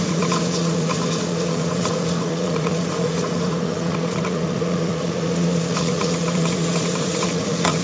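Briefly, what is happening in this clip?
Chickpeas and bacon sizzling in a frying pan while a spatula stirs them.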